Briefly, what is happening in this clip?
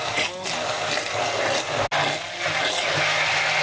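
Hand-held immersion blender running in its tall beaker, puréeing basil leaves in olive oil.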